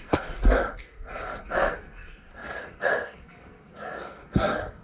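A runner breathing hard in quick, noisy gasps, out of breath after an all-out six-minute track run. There are two sharp knocks in the first second, the second a low thump and the loudest sound, and another knock near the end.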